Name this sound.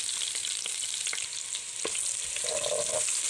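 frying butter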